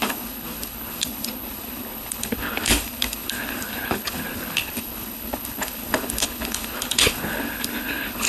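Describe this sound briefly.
Plastic Bionicle parts clicking and snapping together as they are handled and joined, in scattered irregular clicks with a few sharper snaps.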